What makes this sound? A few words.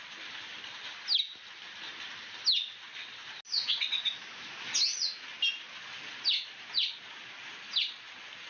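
magpie-robin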